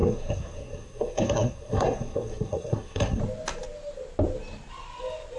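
Hand pop-rivet tool being squeezed on a rivet set in a drilled metal strip: a run of sharp metallic clicks and clacks from the handles and jaws, loudest about one and a half seconds in, with another knock near the end.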